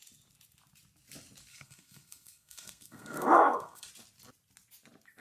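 A miniature dachshund puppy gives one loud vocal sound, about a second long, about three and a half seconds in. Faint scuffling and light claw taps on the wooden floor come and go around it.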